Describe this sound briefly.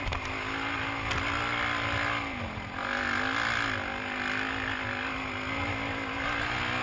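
Suzuki DR-Z400 dirt bike's single-cylinder four-stroke engine being ridden hard, revving up and falling off again and again as the throttle is worked.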